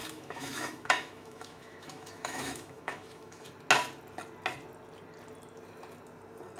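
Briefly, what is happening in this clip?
Wooden spatula stirring wet okra curry in an earthenware pot, scraping and knocking against the clay sides in uneven strokes.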